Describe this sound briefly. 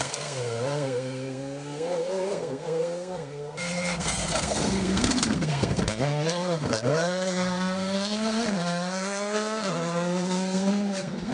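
Rally cars, Škoda Fabias among them, taking a tarmac hairpin at racing speed one after another. The engines rev hard, the revs dropping and climbing again and again through downshifts and full-throttle acceleration.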